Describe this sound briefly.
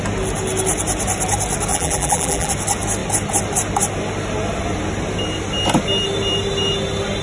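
Short-bristled brush scrubbing a phone logic board, a run of rapid scratchy strokes, over a steady low workbench hum.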